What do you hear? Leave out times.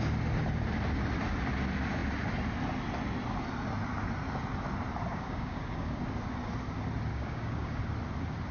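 Street traffic noise, with a car approaching and passing close by.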